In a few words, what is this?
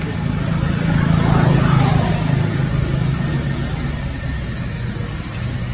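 vehicle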